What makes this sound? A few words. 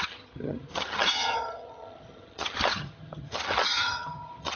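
pistol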